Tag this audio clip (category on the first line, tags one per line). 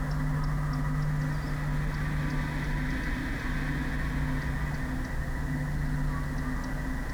Soundscapes > Nature
modified-soundscape
field-recording
raspberry-pi
nature
weather-data
phenological-recording
alice-holt-forest
sound-installation
Dendrophone
natural-soundscape
soundscape
data-to-sound
artistic-intervention